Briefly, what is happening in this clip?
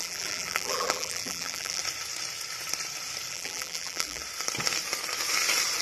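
Sliced onions sizzling in hot oil in an aluminium pressure cooker pot, a steady high hiss dotted with small crackles.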